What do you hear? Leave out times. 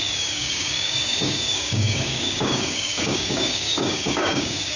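A few light knocks and taps.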